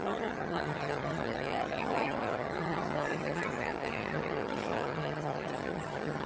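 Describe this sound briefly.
A person speaking over the steady chatter of a crowd.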